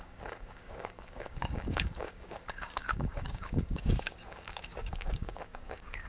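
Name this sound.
chewing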